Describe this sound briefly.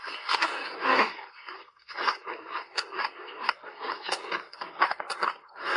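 Ice chunks dusted with matcha powder being bitten and chewed close to a clip-on microphone: a dense, irregular run of sharp crunches and cracks.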